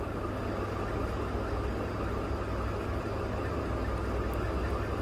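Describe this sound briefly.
Sewing machine running steadily, stitching a fabric strip down the centre of a neck piece, with a constant low hum and no pauses.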